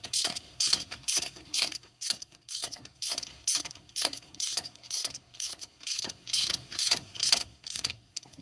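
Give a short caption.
Hand ratchet wrench clicking as it runs down the bolts of a front wheel hub assembly.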